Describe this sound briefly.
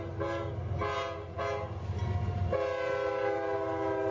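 Freight locomotive's air horn played in a long, varied sequence of long and short blasts, over the rumble of diesel engines and wheels clacking on the rails as the locomotives pass.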